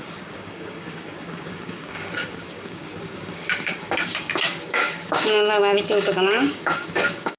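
Oil sizzling faintly in a nonstick kadai. About four seconds in, chopped garlic drops in and a wooden spatula stirs it, with sharp scrapes and taps against the pan.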